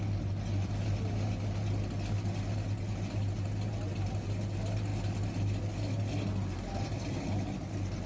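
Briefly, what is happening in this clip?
Classic Dodge muscle car's V8 idling steadily through its dual exhaust, a deep even rumble that holds without revving.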